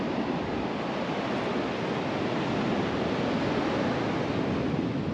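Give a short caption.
Ocean surf breaking and washing up a sand-and-cobble beach: a steady rush of water.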